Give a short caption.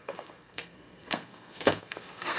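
Plastic shrink wrap on a DVD case crinkling and tearing as it is picked off by hand, coming off in pieces. A few separate clicks come first.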